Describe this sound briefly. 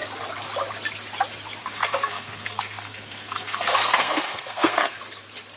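Shallow stream water splashing and trickling as hands grope through it and feet wade, the splashes coming in irregular bursts over a steady trickle.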